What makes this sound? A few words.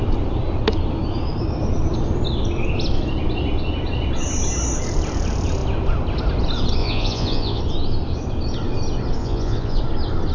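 wild turkey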